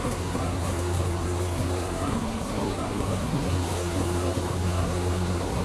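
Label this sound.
surf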